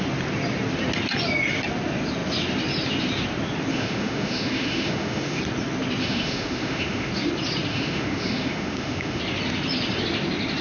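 A couple of sharp clicks about a second in: a screwdriver prying at the plastic tabs of a washer lid-lock housing. Faint birds chirp in the background over a low steady hiss.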